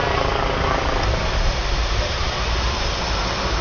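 MD 902 Explorer air ambulance helicopter on the ground with its turbines running and main rotor turning: a steady low rotor rumble under a faint high turbine whine that slowly rises as the rotor winds up.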